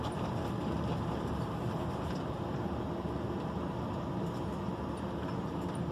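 Mercedes-Benz Axor 3344 6x4 truck's 440 hp turbo diesel engine pulling steadily under load while hauling a loaded sugarcane trailer, heard from inside the cab.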